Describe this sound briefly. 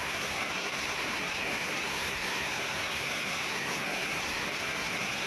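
Steady rain falling, an even hiss that does not let up.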